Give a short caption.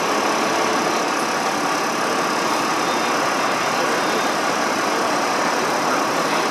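Steady city traffic noise with a vehicle engine running close by, heard from the upper deck of a tram.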